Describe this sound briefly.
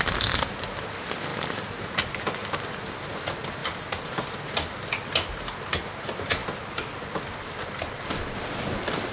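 Small handling noises: scattered clicks, taps and rustles of objects being picked up and set down on a wooden table.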